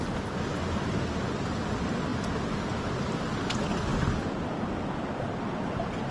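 Steady rush of flowing water from the river's rapids, with a few faint clicks.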